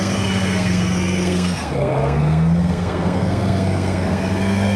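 Mitsubishi Pajero short-wheelbase's 4D56 2.5-litre four-cylinder diesel engine running under load as the 4x4 pushes through thick mud, holding steady revs with a short rise in revs about two seconds in.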